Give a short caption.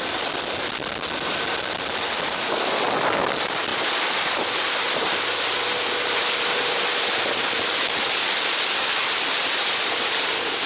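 Wind rushing over the microphone and water churning in the wake of a motorboat under way.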